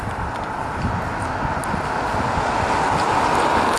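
Steady outdoor rushing noise that grows gradually louder, over an uneven low rumble of wind on the microphone.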